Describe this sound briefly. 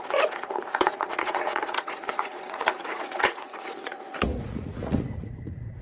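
Plastic stretch wrap and bubble wrap crackling and tearing as they are pulled off a cardboard shipping box.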